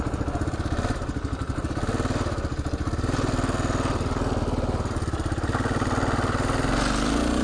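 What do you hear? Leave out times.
1998 Arctic Cat 300 2x4 ATV's single-cylinder four-stroke engine running at speed under way, now pulling well.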